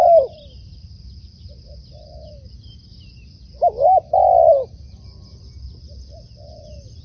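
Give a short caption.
Spotted doves cooing.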